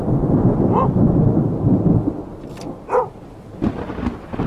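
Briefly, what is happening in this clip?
Thunderstorm sounds.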